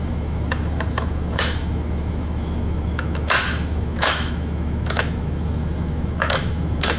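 Sharp mechanical clicks of a 1968 Sony TC-560D reel-to-reel deck's function lever and switch mechanism being moved by hand, about six separate clacks, the loudest two in the middle.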